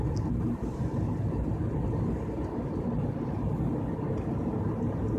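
Car driving at about 36 mph, with steady engine and tyre road noise heard inside the cabin.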